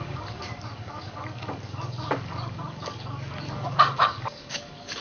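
Chickens clucking, with a low steady hum underneath that stops about four and a half seconds in.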